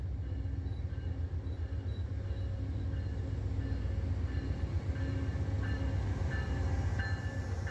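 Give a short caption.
A train rolling past: a loud, steady rumble of wheels on rail with regular clicking.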